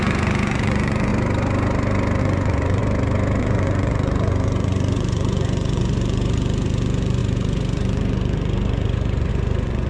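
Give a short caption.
Small outboard motor of an aluminium boat running steadily at cruising speed, with the rush of the boat through the water.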